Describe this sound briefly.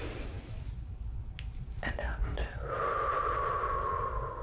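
Soft, close-up whispered breathing.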